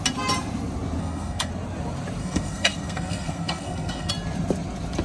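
Metal spatula clinking and scraping against a large flat metal griddle (tawa) a few scattered times, over a steady low rumble.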